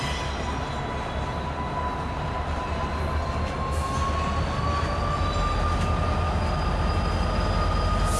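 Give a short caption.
Norfolk Southern SD60E diesel locomotive passing slowly at the head of a welded rail train.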